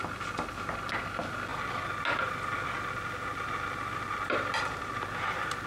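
Kitchenware clinking: a few sharp metallic clinks over a steady hum.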